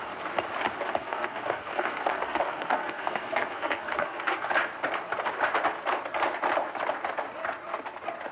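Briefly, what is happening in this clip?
Many children's shoes running on cobblestones, a dense, irregular clatter of footsteps.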